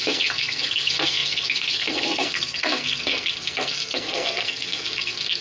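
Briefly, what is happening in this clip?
Chopped garlic and onion sizzling in hot oil in a metal wok, with a metal spatula clinking and scraping against the pan again and again as they are stirred.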